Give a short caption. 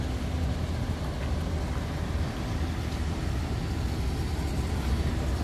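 Steady low rumble of heavy diesel machinery running, from the quarry's dump trucks and wheel loader.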